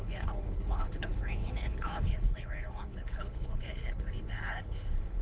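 Steady road and engine noise inside the cabin of a moving car, a constant low rumble, with voices talking over it on and off.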